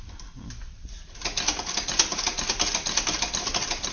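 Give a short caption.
Singer 29K1 patcher sewing machine, turned by hand, stitching through leather: a steady fast mechanical clatter of the needle and feed mechanism.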